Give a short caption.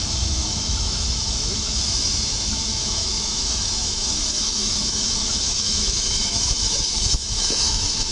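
BR Standard Class 9F 2-10-0 steam locomotive 92212 drifting in with a steady hiss of steam over a low rumble. The hiss grows a little louder as the engine comes closer.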